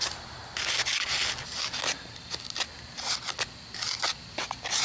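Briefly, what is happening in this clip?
A long run of irregular short scrapes, crunches and clicks, coming in uneven clusters with quieter gaps between.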